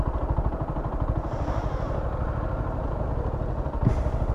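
125 cc motorcycle engine running steadily at low speed as the bike pulls in to stop, with a single click about four seconds in.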